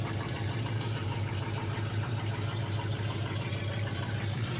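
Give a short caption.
Engine of a 1955 Pontiac truck running steadily, heard from inside the cab as a low, even drone.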